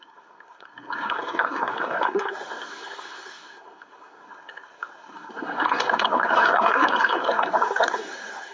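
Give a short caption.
A scuba diver breathing through a regulator, heard underwater.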